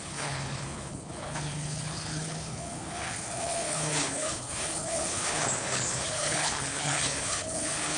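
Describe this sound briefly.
Align T-Rex 250 electric mini RC helicopter in flight: a high-pitched motor and rotor whine whose pitch dips and recovers again and again.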